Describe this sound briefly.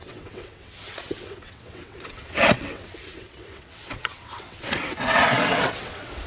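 Fresh snow crunching close to the microphone as it is scooped up by hand and bitten and chewed.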